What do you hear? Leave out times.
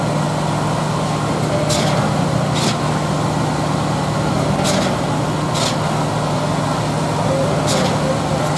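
Truck-mounted concrete boom pump running steadily with a low engine drone.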